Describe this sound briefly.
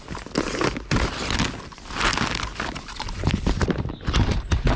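Irregular thumps, footsteps and rustling of plastic pallet wrap close to the microphone, as someone clambers over wrapped pallets of bagged fertiliser.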